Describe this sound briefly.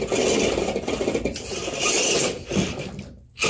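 GMade R1 RC rock crawler climbing over rocks and logs: its electric drivetrain running in stop-start bursts of throttle, with tyres and chassis scraping and knocking against stone and wood.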